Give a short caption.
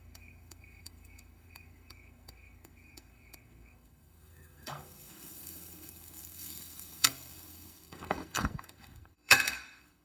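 Clanks and knocks from handling a gas grill and its lid, with stretches of sizzling.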